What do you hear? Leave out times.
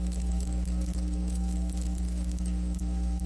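Steady electrical mains hum with faint scattered clicks and crackle: the noise floor of a transfer of silent film, with no game or crowd sound recorded.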